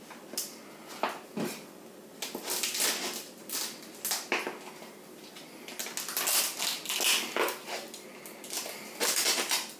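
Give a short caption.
Packaging being handled by hand: irregular bursts of rustling, crinkling and scraping as tape and paper wrapping are cut and pulled off a plastic tub, with knocks of the plastic.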